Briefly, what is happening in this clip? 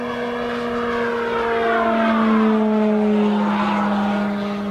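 Electric RC P-47 flying past overhead: the whirr of its Rimfire electric motor and 24x12 propeller mixed with the simulated Pratt & Whitney R-2800 radial-engine drone from its onboard RealSound speaker.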